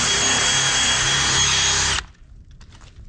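Cordless drill spinning a buffing wheel against a plastic kayak hull: a steady motor whine that cuts off suddenly about two seconds in.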